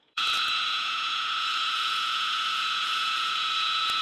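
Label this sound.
grinder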